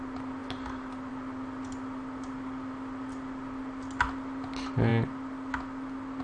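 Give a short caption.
Sparse computer mouse and keyboard clicks, about eight spread unevenly, over a steady low electrical hum.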